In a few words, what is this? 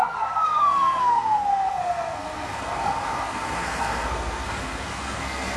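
siren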